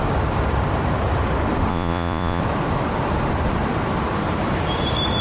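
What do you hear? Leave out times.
Steady low rumble and hiss.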